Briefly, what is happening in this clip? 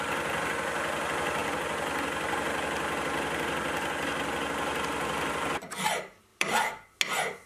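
Sieg X2.7L mini mill running steadily as a rounded-corner router bit cuts a fillet into an aluminium block.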